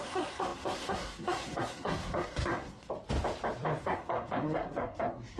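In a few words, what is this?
chopping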